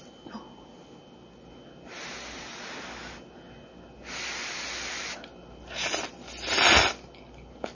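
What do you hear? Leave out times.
Someone eating instant ramen with chopsticks.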